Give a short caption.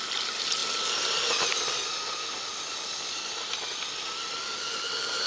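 Small electric motors of a LEGO Technic RC truck whining steadily over a constant hiss.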